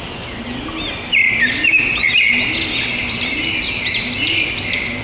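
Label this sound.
bird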